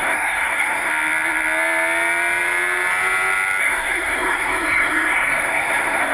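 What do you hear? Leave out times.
Sport bike's engine heard onboard at speed on a race track, its pitch climbing and falling as the rider works the throttle, with quick breaks in pitch at gear changes.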